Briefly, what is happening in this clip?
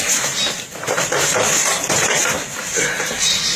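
Chihuahua puppies play-fighting, with many short irregular scuffling and scratching noises and a few small dog whimpers.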